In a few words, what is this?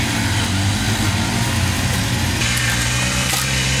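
motor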